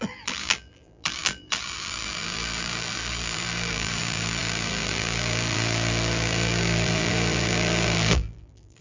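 A cordless drill drives a bi-metal hole saw through sheet-metal roof panel, with a loud steady grinding whine for about six seconds before it stops abruptly. A few sharp clicks come first as the saw is set against the metal.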